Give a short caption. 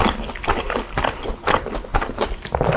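Biting into and chewing crisp croffles (croissant waffles): the crust crunches with a dense run of small crackles.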